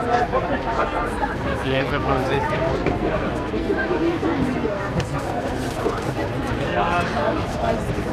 Thaipark, Wilmersdorf, Berlin - people gathering for picknick
Preussenpark / Thaipark, crowd of people gathring on a Sunday afternoon for a picknick, servrd by many sellers of asian food with improvised kitchens
(Sony PCM D50, Primo EM172)
Berlin, Germany, 21 May 2017